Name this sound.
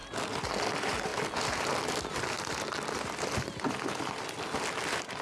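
plastic bag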